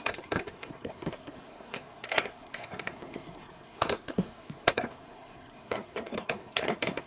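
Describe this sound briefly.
Plastic model-kit parts being handled and fitted together on a board.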